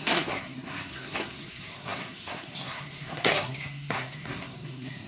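A wooden spatula stirring and scraping gram flour (besan) as it roasts in ghee in a kadhai, with a wet, frothy sizzle. Irregular scrapes and knocks sound against the pan about once a second, over a steady low hum.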